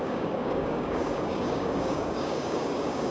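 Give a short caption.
Train running on rails.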